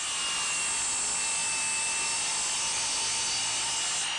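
Mitre saw motor running at full speed with a steady high whine, its blade making a cut into plywood for the fingers of a featherboard.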